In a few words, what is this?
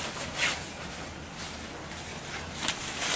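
raincoat rustle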